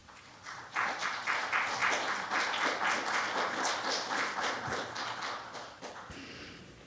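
Congregation applauding: a dense patter of many hands that starts abruptly about half a second in and dies away near the end.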